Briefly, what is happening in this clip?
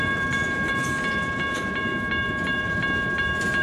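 Freight train of tank cars and covered hoppers rolling past close by: a steady rumble of wheels on rail, with clicks as wheels cross rail joints. Several steady high-pitched ringing tones sound over it.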